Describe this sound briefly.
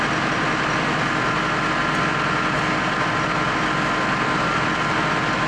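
Feed-processing machinery running steadily: a loud motor drone with a steady hum.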